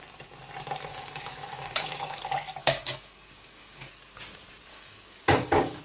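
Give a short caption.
Hot tea trickling faintly through a metal tea strainer into a steel mug.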